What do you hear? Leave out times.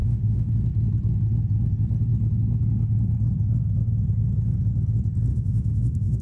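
LS V8 engine idling steadily through Speed Engineering long-tube headers and MagnaFlow straight-through mufflers: a loud, even exhaust rumble with no revving.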